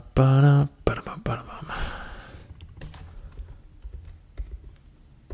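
Typing on a computer keyboard: irregular, quick key clicks that begin about half a second in, after a short drawn-out vocal sound from a man.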